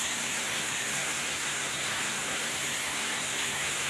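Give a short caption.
Steady rushing of a shallow mountain stream running over stones.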